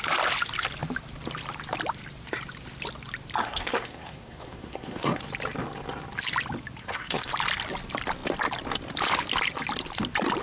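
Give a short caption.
Hands splashing and sloshing through shallow, muddy ditch water while groping for fish, in irregular bursts.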